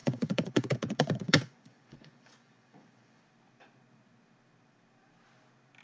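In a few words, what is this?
keyboard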